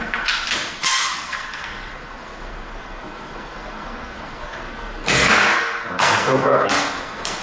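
Rossi Vesta .50 CO2-powered less-lethal pistol firing a single .50 steel ball: one loud, sharp pop with a short ringing tail about five and a half seconds in. Light handling clicks come before it, and several shorter knocks follow.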